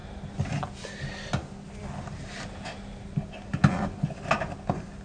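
Hands handling a fuel pump module and its plastic fuel-line fittings at the tank opening: scattered light clicks and knocks of plastic parts being fitted.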